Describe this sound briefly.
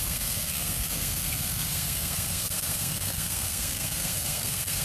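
Steady low rumble with a faint hiss, and a few soft taps as vegetables are laid on fish in a wok.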